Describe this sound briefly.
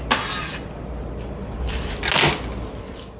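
A few short scrapes and knocks of a hand and a chef's knife on a plastic cutting board.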